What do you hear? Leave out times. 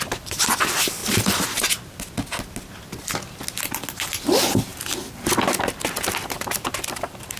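Paperback books handled on a wooden tabletop: irregular paper rustling, cover slides and light taps, with pages riffled through quickly.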